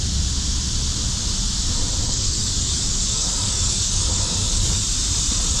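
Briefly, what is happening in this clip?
Steady high-pitched hiss of a summer insect chorus in woodland, with a faint low rumble underneath.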